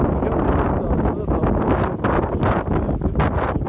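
Wind blowing across the phone's microphone: a loud, gusting low noise that buffets the mic throughout.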